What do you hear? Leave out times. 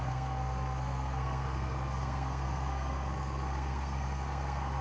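Gardner 6LXB six-cylinder diesel of a 1980 Bristol VRT double-decker bus running at steady road speed, heard from inside the bus as a loud, steady low drone.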